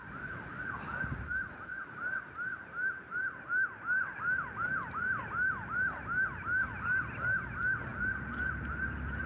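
An emergency-vehicle siren on a fast yelp, its pitch falling in quick repeated sweeps about three times a second, pulsing louder from about three and a half seconds in.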